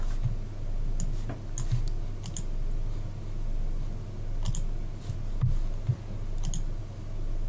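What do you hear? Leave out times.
Computer mouse buttons clicking at irregular intervals, a dozen or more clicks.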